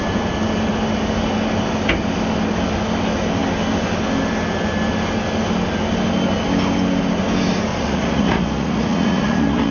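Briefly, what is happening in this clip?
Cat 323 excavator's diesel engine running steadily under digging load as the bucket works into the clay, its note shifting slightly now and then. A thin high whine comes and goes over it, with a few sharp knocks.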